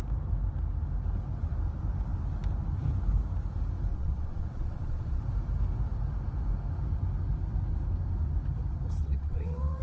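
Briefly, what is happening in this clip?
Car driving slowly with a window open: a steady, loud low rumble of wind buffeting the microphone over the car's tyre and road noise.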